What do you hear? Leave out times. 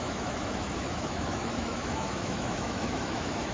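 Rocky stream in spate, white water rushing over and between boulders in a steady, loud rush.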